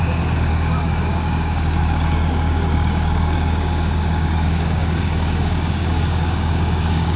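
John Deere 5050E tractor's three-cylinder diesel engine running steadily under load while it drives an 8-foot Landforce rotavator, tilling hard, dry ground at high rotor speed.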